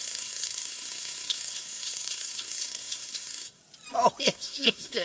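A faint steady hiss with a few tiny ticks for about four seconds. About four seconds in, a voice starts, making a few drawn-out vocal sounds.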